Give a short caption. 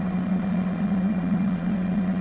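Krone Big X self-propelled forage harvester's engine running steadily, a strong constant hum with a few steady higher whines over it and no change in speed.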